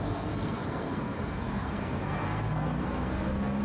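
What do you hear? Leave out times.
Road traffic: vehicle engines running and passing in a steady low rumble.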